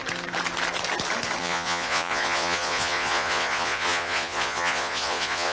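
A group of people applauding: many hands clapping together.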